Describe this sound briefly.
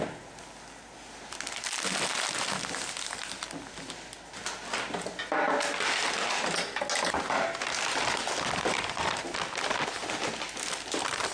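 Plastic packaging crinkling and rustling as it is handled, in dense irregular crackles.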